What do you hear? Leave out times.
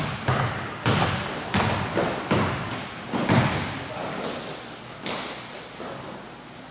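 A basketball dribbled on a hardwood gym floor, a series of bounces, with a few short high sneaker squeaks on the court.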